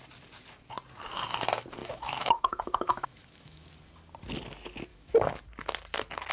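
Close-miked crunching and biting of crunchy sweets in several bursts. A quick run of small sharp cracks comes about two and a half seconds in, and a further series of crunches follows after a short lull.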